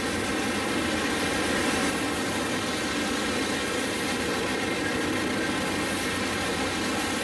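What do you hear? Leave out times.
Florida East Coast Railway freight cars rolling past at speed: a steady, loud rumble and rattle of steel wheels on the rails, with steady ringing tones mixed in.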